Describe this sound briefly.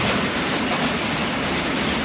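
Freight train of flat wagons loaded with pipes rolling past close by: a loud, steady, heavy rumble of steel wheels on rail.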